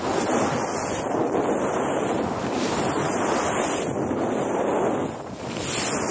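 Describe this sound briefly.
Wind buffeting the microphone at speed, mixed with the hiss of skis sliding and spraying through soft snow.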